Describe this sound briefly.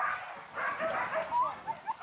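A pack of leashed hunting dogs barking and yelping, many at once, in a dense overlapping chorus without a break.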